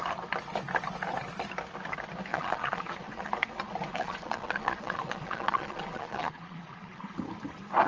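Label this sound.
whirlpool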